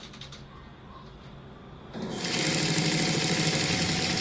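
A sewing machine starts up about two seconds in and runs at a fast, steady stitching pace, sewing through denim.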